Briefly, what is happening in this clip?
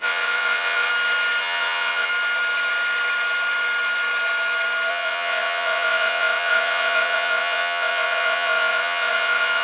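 Band saw running steadily as its blade cuts horizontal slices off a log fed on a sliding carriage.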